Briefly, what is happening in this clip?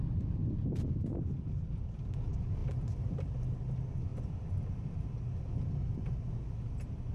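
Car driving along an unpaved dirt and stone road, heard from inside the cabin: a steady low rumble of engine and tyres.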